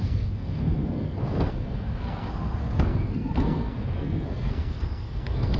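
BMX bike rolling over plywood ramps: a steady low rumble of the tyres on the wood, broken by a few sharp knocks and rattles from the bike.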